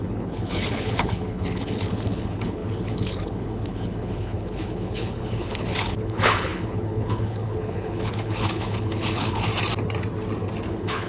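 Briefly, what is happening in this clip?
Paper bakery bag rustling and crinkling in short bursts as pastries are picked up with tongs, with a few sharp clicks.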